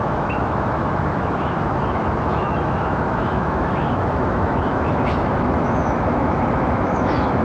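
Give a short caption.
Steady outdoor background rumble with faint, scattered bird chirps over it.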